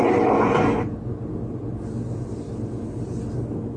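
Movie soundtrack from a television, heard in the room: about a second of noisy movement sound with a few knocks, then it cuts off suddenly to a faint steady hum.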